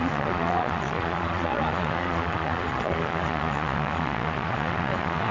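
Indistinct, distant voices of ultimate frisbee players calling out on the field, over a steady rushing background noise.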